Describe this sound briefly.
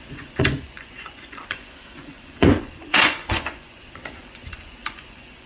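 Small clicks and taps of hands working the iron sight off an airsoft M4's top rail.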